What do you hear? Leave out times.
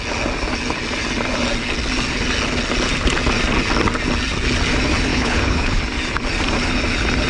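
Mountain bike riding down a dirt trail.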